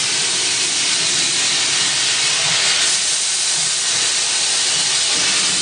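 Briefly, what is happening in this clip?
LBSCR E4 0-6-2T steam tank locomotive B473 'Birch Grove' hissing loudly as steam blows from its open cylinder drain cocks while it works its train.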